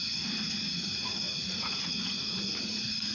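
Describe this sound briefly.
Crickets chirping steadily: a faint, continuous high-pitched trill, with a faint low murmur beneath it.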